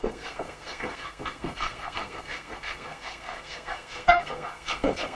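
Cabinet scraper (sikling) smoothing the wooden seat of a hand-made chair: quick, even scraping strokes, about four a second. One louder stroke about two-thirds of the way through gives a brief squeak.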